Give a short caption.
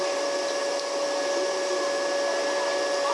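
Kumoya 145 electric car standing at the platform with its auxiliary machinery running: a steady whirring hiss with a constant high whine.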